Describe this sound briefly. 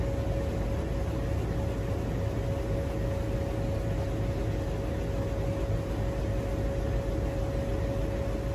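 WDM3D ALCO diesel locomotive idling close by: a steady low rumble with a constant whine over it.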